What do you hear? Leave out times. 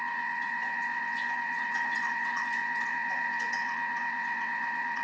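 Thermomix motor running steadily at speed 3 with the butterfly whisk fitted, whipping instant coffee, sugar and hot water into dalgona foam. It makes a constant, even hum with a high tone over a low one.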